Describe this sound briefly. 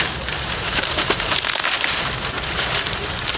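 Dry reed stalks rustling and crackling as armfuls are handled and pushed into a reed shelter.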